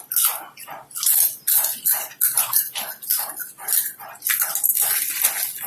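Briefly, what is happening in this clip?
Close-miked chewing of caramel popcorn.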